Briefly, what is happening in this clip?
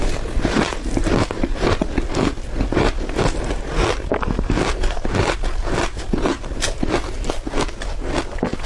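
Shaved ice and frozen fruit ice being bitten and chewed close to the microphone.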